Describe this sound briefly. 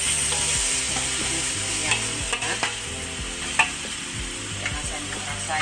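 Blended chili sambal paste with shrimp paste frying in hot oil in a metal wok, sizzling steadily, while a metal spatula stirs it and scrapes against the wok.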